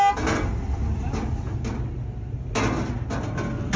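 A vehicle horn gives a short loud honk, the last of a quick series, then stops. Over the next few seconds come softer knocks and clunks, with a couple of brief louder rattles near the end.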